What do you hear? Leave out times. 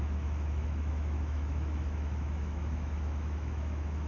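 Steady airliner cabin noise in flight.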